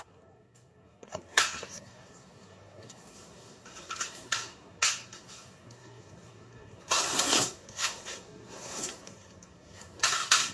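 Small parts handled by hand on a hard floor: scattered clicks and knocks, with a longer rustling, clattering burst about seven seconds in and a shorter one near the end.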